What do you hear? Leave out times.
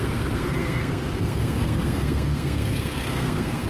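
Busy street traffic: a steady rumble of passing vehicles.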